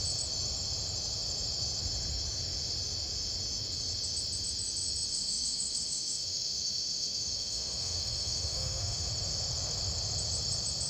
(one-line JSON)
{"title": "Laguna Chacahua - Night in Chacahua, crickets and seawaves", "date": "2013-01-10 23:00:00", "description": "During the night in the Laguna of Chacahua. Some crickets are singing, sound of the pacific ocean in background.\nRecorded by a binaural of 2 Sanken Cos11D on an Olympus LS5", "latitude": "15.98", "longitude": "-97.64", "timezone": "GMT+1"}